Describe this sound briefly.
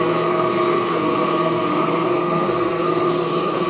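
Steady mechanical whir with a few constant humming tones, from a fan or small motor running without change.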